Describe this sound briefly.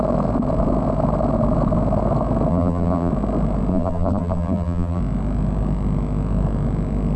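Blue tit chicks shuffling and preening inside a nest box: muffled rustling and scrabbling against the nest, with a few small knocks.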